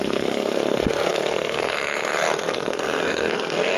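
Engines of small children's motocross bikes buzzing and revving up and down as the riders go round a dirt track corner. There is a single sharp thump about half a second in.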